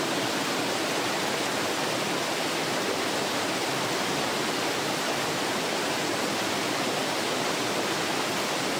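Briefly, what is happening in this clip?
Water of a rocky stream cascading over boulders in a small falls: a steady, loud rush that does not change.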